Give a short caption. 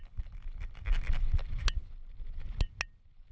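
Mountain bike ridden fast down a dirt trail and rough gravel road: wind rumbling on the microphone and tyre noise that swell and fade with speed.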